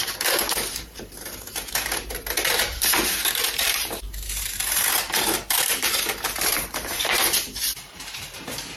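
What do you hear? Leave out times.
Scissors snipping through sheets of printer paper in a run of short, quick cuts.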